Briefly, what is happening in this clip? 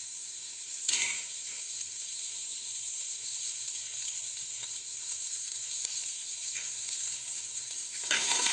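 Chopped green chillies sizzling in hot oil in an aluminium pot, stirred with a steel ladle that clinks against the pot a couple of times.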